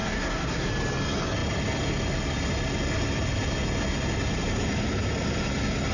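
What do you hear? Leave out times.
Helicopter rotor and engine running loud and steady, heard from inside the cockpit as it comes in to land on snow.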